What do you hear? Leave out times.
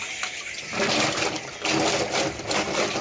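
Water splashing and sloshing in a fish holding tank as a man wading in it grabs fish by hand, water pouring off his arms.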